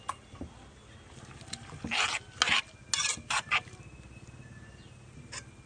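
Metal spoon stirring liquid in a stainless-steel pot of sliced lemongrass and chili, with a cluster of scraping clinks against the pot about two to four seconds in.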